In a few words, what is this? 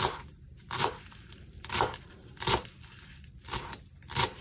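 knife chopping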